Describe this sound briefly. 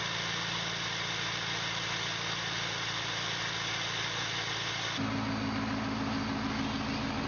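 Ford F-350 Super Duty pickup's engine idling steadily.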